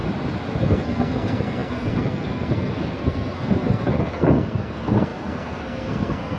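A tracked excavator's diesel engine runs as it works its attachment through a heap of concrete demolition rubble. Wind buffets the microphone throughout. A couple of louder knocks of broken concrete come about four and a half seconds in.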